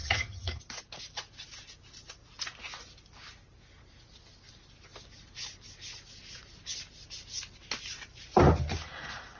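Oracle cards being shuffled and handled by hand: faint, scattered papery rustles and slides that stop for a couple of seconds midway. One brief, louder sound comes near the end.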